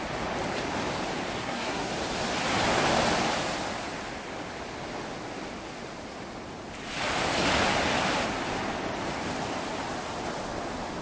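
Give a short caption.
Ocean surf breaking on a sandy beach.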